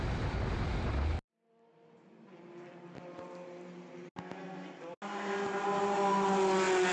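Engine and wind noise inside a VITA-01 race car at speed, cut off suddenly about a second in. Then race car engines heard across the circuit fade in and grow steadily louder, stepping up about four and a half seconds in.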